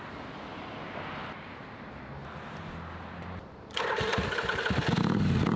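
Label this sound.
motorcycle engine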